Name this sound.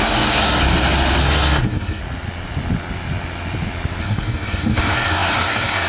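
tractor engine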